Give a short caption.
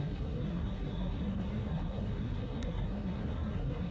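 Steady cabin noise of an Airbus A320-family airliner on final approach: its jet engines and the rush of air over the fuselage, with a faint steady hum running through it.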